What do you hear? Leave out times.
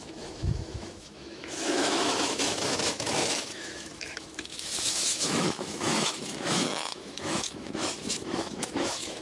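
Freezer frost being scraped up by gloved hands and bitten and chewed close to the microphone: a steady run of crisp crunches and crackles.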